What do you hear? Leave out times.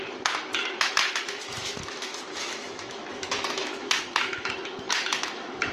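Glass marbles rolling down a wooden slope with a wavy groove, clicking sharply against each other and the wood in irregular runs as they bunch up in the curves. A steady low hum lies underneath.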